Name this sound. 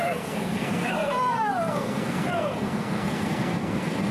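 kart engine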